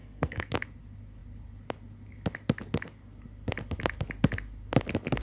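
Typing on a smartphone's on-screen keyboard: a string of irregular, quick clicking taps over a low steady hum.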